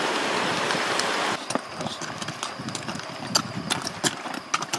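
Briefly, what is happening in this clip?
A mountain river rushes steadily.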